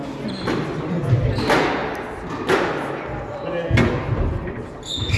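Squash rally: the ball hit by rackets and off the walls in four sharp cracks about a second apart, echoing in the court, with a high squeak of court shoes on the floor near the end.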